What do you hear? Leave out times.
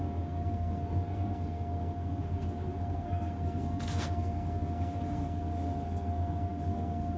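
ICE 3 high-speed electric train heard from inside the front passenger compartment.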